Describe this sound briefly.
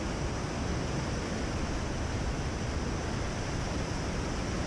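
River rapids at high spring flood, a continuous heavy rush of churning whitewater heard from a kayak in the waves, with wind buffeting the microphone.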